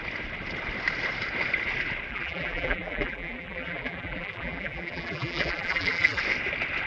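Small sea waves washing over shoreline rocks and shallow water.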